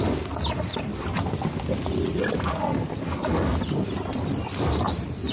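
American bison close at hand, its animal sounds heard over scattered clicks, with a loud noisy rush of sound a little under three and a half seconds in.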